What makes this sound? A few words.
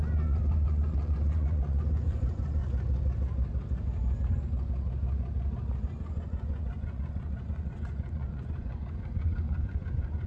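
car engine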